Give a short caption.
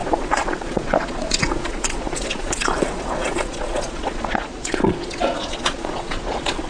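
Close-miked eating sounds: a bare hand squishing rice into fish curry on a plate, and chewing of mouthfuls of rice and fish, with many small wet mouth clicks.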